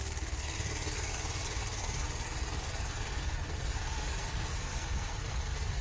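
An engine idling steadily, its running sound heaviest in the deep bass.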